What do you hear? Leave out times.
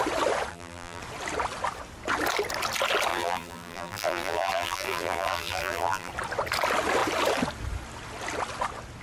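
Shallow lake water splashing and sloshing in irregular bursts as a hand swishes a small plastic toy dolphin through it.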